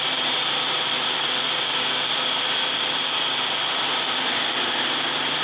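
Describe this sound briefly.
Forging hammer machinery running steadily, a loud continuous hum with a high whine and no hammer blows, while the ram is held raised over a red-hot billet.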